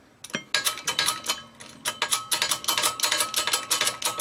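Rapid metallic clicking, about eight clicks a second, starting about half a second in, with a ringing metal tone under it.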